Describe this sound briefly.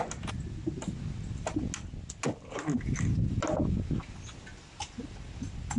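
Irregular sharp clicks and taps of a knife and fingers cracking and picking open spiny sea urchin shells.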